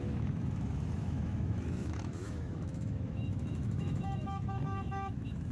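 A column of Harley-Davidson and other cruiser motorcycles passing close by, engines running loud and low. About three seconds in a horn sounds, then gives a quick run of five or so short honks.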